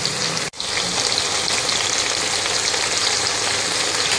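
Sliced red onions frying in hot oil in a pan: a steady sizzle full of small crackles and pops, with a brief break less than a second in.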